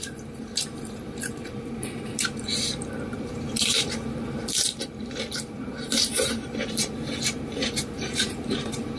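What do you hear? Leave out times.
Close-up eating sounds: chewing mouthfuls of fried rice vermicelli with lettuce, with many short wet mouth clicks and smacks scattered throughout. A faint steady hum runs underneath.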